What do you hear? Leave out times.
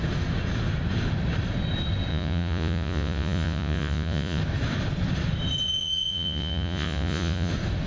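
Freight cars rolling past on steel wheels.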